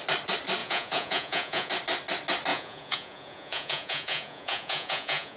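Rapid light hammer taps on the M1 Garand's gas cylinder as it is driven onto the tight-fitting barrel end, about six taps a second, with a short pause a little past halfway.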